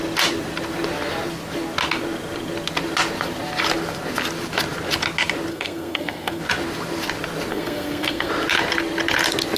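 Scattered sharp plastic clicks and clatter from a Nerf Elite Firestrike blaster's shell being unscrewed and pried apart, coming thicker near the end.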